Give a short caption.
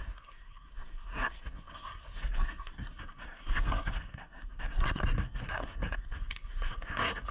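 Water splashing and sloshing in irregular bursts.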